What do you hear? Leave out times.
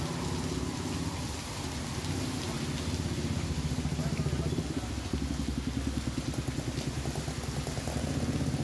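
Heavy rain pouring onto a street, with vehicles hissing past on the wet road over a steady low rumble.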